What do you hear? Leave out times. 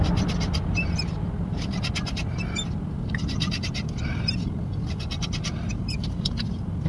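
Wood lathe running with a gloved hand rubbing a pad of shellac over the inside of a walnut bowl: a quiet steady motor hum under soft, scratchy rubbing.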